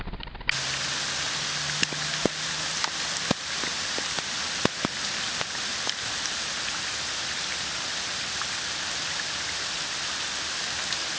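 Steady rain falling on open creek water: an even hiss with scattered sharper drip ticks, starting abruptly about half a second in.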